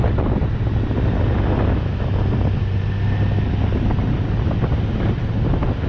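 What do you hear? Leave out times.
Strong wind buffeting the microphone in gusts, over a steady low drone.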